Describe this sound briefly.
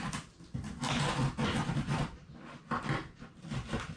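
Knife slitting the packing tape on a cardboard shipping box.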